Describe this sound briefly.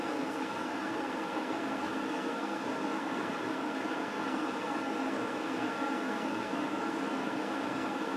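Steady electrical hum and hiss from a plugged-in electric guitar rig idling, with several constant hum tones and no notes sounding.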